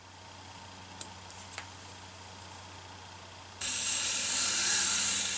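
Pololu Zumo tracked robot's small geared DC motors starting suddenly about three and a half seconds in, with a mostly high-pitched whir as the robot spins in place under a step command from zero to 100 PWM counts. The motors are struggling to hold a constant angular velocity.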